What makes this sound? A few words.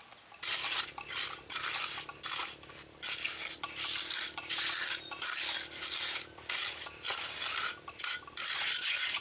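clinking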